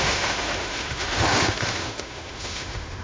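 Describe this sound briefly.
Irregular rustling, scraping and bumping as paper and plastic feed bags are handled and shifted, mixed with handling noise from the moving phone. Several louder knocks come through it.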